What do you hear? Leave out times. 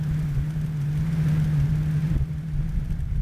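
Wind rushing over the microphone and road rumble from riding along a paved road, over a steady low hum that never lets up.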